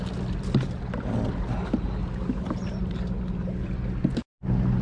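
Steady low motor hum with a few sharp clicks and knocks as a fish is handled into a plastic cooler; the sound drops out completely for a moment near the end.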